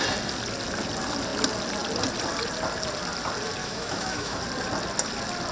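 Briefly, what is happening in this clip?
Whole chickens frying in a vat of hot oil: a steady sizzle.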